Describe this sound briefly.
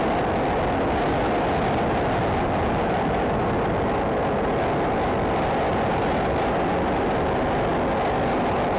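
Motorcycle riding at highway speed: the engine runs at a steady pitch under a dense rush of wind and road noise. The sound is loud and even, with no changes.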